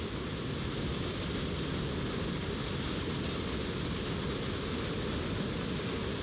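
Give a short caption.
Heavy hail mixed with rain pelting a timber deck, a covered barbecue and a lawn, making a dense, steady noise of countless small impacts.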